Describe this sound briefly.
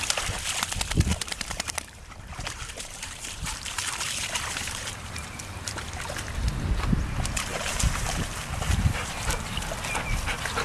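Black Labrador puppies panting as they swim, with water splashing and trickling around them.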